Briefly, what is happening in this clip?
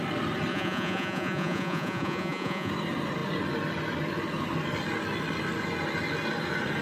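Handheld butane canister torch burning with a steady hiss as it heats the copper pipe joints at a refrigerator compressor for brazing.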